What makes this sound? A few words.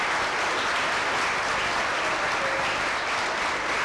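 applause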